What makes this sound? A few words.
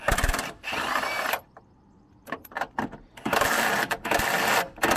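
power tool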